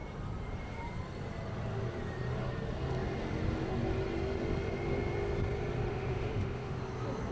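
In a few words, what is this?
motor vehicle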